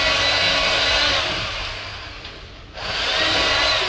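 A small electric household appliance motor running with a steady whirring noise. It winds down and fades about two seconds in, then is switched on again abruptly about a second later.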